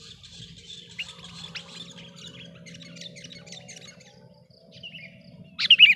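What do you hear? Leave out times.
Sooty-headed bulbul (kutilang) calling.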